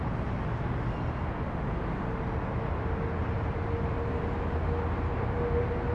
City sounds recorded from a recently rebuilt bridge. Recorded with Zoom H2n.
Gdańsk, Poland, 20 September, 11:16